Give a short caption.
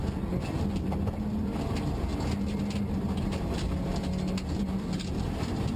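Rally car engine running hard, heard from inside the cabin.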